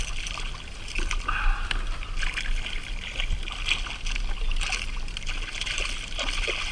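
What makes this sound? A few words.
fish splashing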